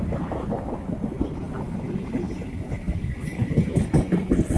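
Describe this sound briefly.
Passenger train coaches rolling past, their wheels clattering irregularly on the rails.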